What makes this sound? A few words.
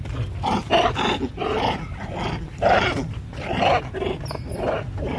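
macaque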